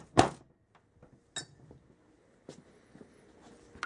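Small-engine flywheel set down on a workbench: two sharp knocks close together, then a short ringing metallic clink about one and a half seconds in and a faint knock after it.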